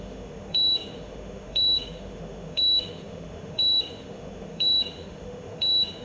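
Cordless automatic hair curler giving short, high single beeps about once a second, six in all, while it holds and heats a strand of hair. These are its timing beeps during the curl; a double beep signals that it is time to release the hair.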